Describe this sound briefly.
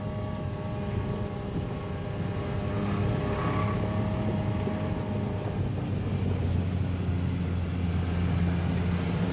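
A John Deere Gator utility vehicle's engine, heard from the driver's seat as it drives along.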